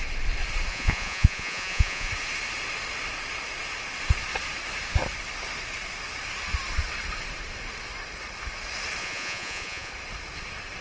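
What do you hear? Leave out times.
Steady rush of a FlowRider surf machine's pumped sheet of water racing over the ride surface, heard close up with spray on the microphone.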